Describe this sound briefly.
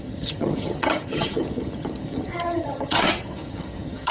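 Thick glossy slime being squeezed and kneaded by hand in a glass container, giving wet pops and clicks as air pockets burst.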